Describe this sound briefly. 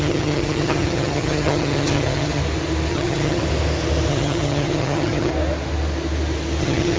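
Background noise of an exhibition hall: a steady low hum under a constant din, with no single event standing out.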